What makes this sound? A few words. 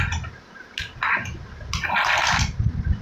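toy car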